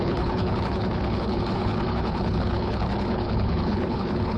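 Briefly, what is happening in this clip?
Two nitro Funny Cars' supercharged nitromethane V8 engines idling at the starting line. They make a very loud, steady rumble that holds unchanged throughout.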